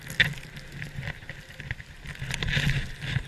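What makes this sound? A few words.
snow scraping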